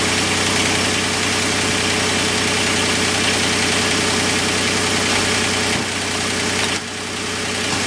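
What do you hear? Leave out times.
An engine idling steadily.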